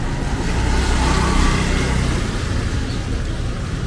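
A motor vehicle passing close by, its low engine noise swelling over about a second and then fading away.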